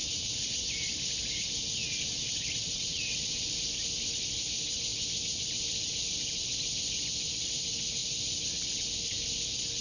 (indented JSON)
{
  "title": "545台灣南投縣埔里鎮暨南大學, NCNU library, Puli, Taiwan - Natural sounds around the NCNU library",
  "date": "2015-09-02 10:25:00",
  "description": "Cicadas sounds and bird calls at the campus of National Chi Nan University.\nDevice: Zoom H2n",
  "latitude": "23.95",
  "longitude": "120.93",
  "altitude": "585",
  "timezone": "Asia/Taipei"
}